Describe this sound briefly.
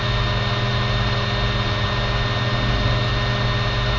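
Steady low hum and hiss of background room tone picked up by the microphone, unchanging throughout.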